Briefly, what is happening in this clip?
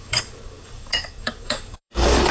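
A metal teaspoon clinking against a ceramic mug while stirring tea: a quick, irregular run of about a dozen light clinks.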